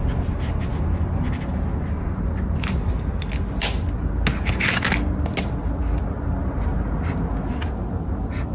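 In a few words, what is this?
marker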